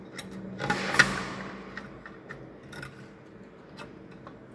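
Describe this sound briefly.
Light clicks and taps of hand tools and a spirit level being handled against a concrete wall.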